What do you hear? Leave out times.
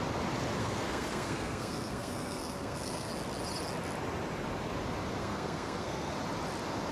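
Ocean surf breaking and washing up a sandy beach: a loud, steady rush of waves and foam.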